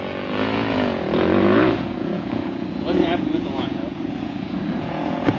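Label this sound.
dirt bike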